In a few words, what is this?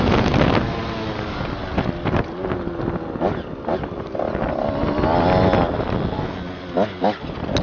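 motorcycle engine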